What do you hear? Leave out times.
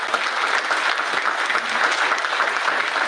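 A roomful of people applauding: dense, steady clapping from many hands.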